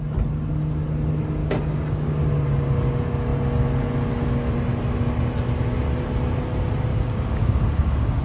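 Mercedes sedan's engine running at low speed as it maneuvers while towing a jet ski trailer, a steady hum that deepens and grows louder in the last few seconds. One sharp click about two seconds in.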